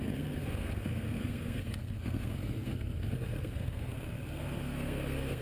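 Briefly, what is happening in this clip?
Quad (ATV) engine running under throttle as it rides a muddy trail, heard from on board with a steady rushing noise over it.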